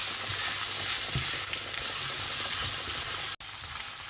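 Diced chicken breast and onion sizzling in olive oil in a frying pan, a steady hiss with a few soft low knocks. The sound drops out for an instant a little past three seconds in, then the sizzling carries on slightly quieter.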